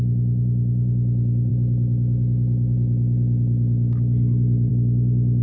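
Infiniti G35's 3.5-litre V6 idling steadily through an aftermarket Agency Power exhaust, heard close at the tailpipe. A single short click about three and a half seconds in.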